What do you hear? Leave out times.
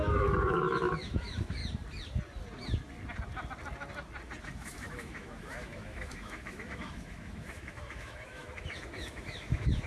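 Waterfowl calling on a pond.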